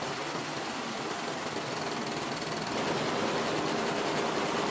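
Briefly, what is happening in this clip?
Multi-head computerized embroidery machine (Jintel) running, its needle bars stitching in a rapid, steady run of strokes.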